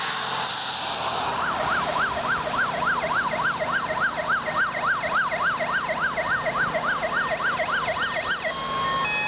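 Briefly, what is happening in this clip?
Siren of a Renault Midlum fire rescue truck on an emergency run, changing modes: a rising wail.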